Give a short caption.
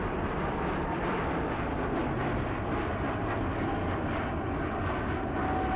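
Heavy jet airliner's engines passing close.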